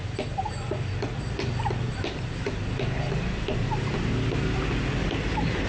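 Pump plunger of a 2-litre plastic hand pressure sprayer being worked up and down, with a sharp click on each stroke, about two to three a second. This is the pumping that pressurises the tank of disinfectant solution before spraying.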